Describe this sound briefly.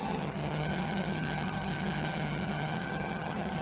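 FPV quadcopter's electric motors and propellers whining steadily. Several tones drift slightly up and down in pitch over a constant low hum, with a few faint clicks.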